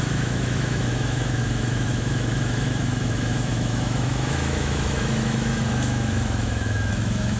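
ATV engine running at low trail speed, a steady drone whose pitch shifts up and down a little with the throttle from about halfway through.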